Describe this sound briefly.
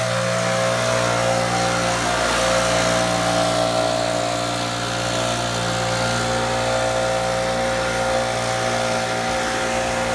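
An Exmark stand-on mower's engine runs steadily and deeply.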